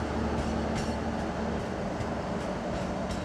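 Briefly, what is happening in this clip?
Passenger train coaches rolling past on a curve, their wheels clicking over the rail joints, the noise slowly fading as the train moves away.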